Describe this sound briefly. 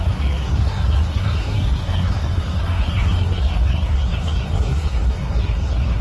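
Several birds chirping and calling, with short chirps and quick downward-sliding whistles throughout, over a steady low rumble.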